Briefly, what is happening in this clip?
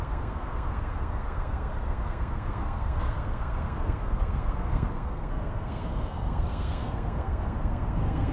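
Peak Class 45 diesel locomotive's Sulzer 12LDA28-B engine approaching, a steady low rumble that slowly grows louder.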